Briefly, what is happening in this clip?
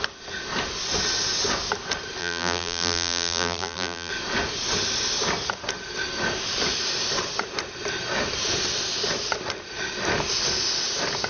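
Live-steam 2-6-0 locomotive under steam.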